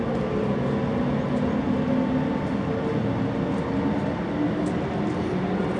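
Steady urban background rumble of engines and traffic, with a low hum that drifts slightly in pitch.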